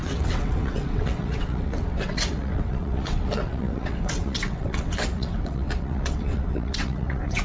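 A person chewing food close to the microphone, with irregular wet mouth clicks and smacks, one to three a second, over a steady low hum.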